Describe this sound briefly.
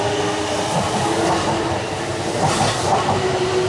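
JR East E233-1000 series electric train pulling out and accelerating past, with wheels knocking over rail joints.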